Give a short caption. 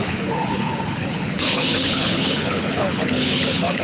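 Indistinct chatter of a group of people talking over one another.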